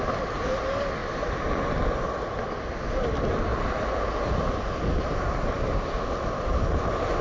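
Steady rush of road traffic passing close by, with wind buffeting the microphone.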